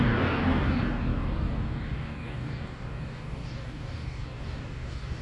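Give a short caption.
A car passes close by.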